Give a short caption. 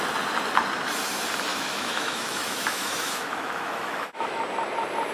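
Street traffic with a light rail tram running past on its track, a faint high whine early on.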